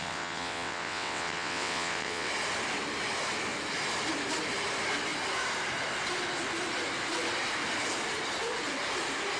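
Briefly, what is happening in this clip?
A long intermodal freight train's loaded container wagons rolling past close by, a loud, steady run of steel wheel and rail noise that does not let up.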